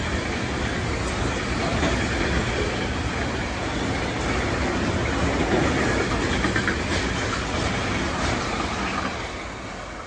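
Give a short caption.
Long freight train of tank wagons passing close by on the rails.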